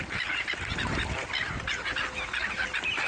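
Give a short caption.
A crowded flock of Canada geese calling: many short honks overlapping in a constant clamour, with other waterbirds calling among them.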